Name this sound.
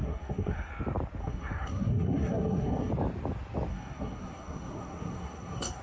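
birds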